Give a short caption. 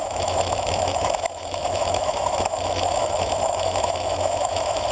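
Wind rushing over a bicycle-mounted camera, mixed with the tyres rolling on a loose gravel road, during a downhill ride on a drop-bar bike. A steady loud rush with a few short dips.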